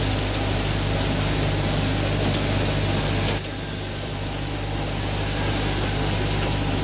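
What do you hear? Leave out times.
Bucket conveyor running steadily: a constant mechanical hum with faint, regularly spaced ticks.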